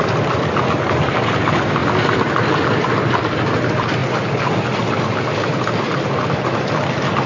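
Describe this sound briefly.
Many horses' hooves clip-clopping at a trot along with the steady rolling rumble of carriage wheels: busy horse-drawn street traffic.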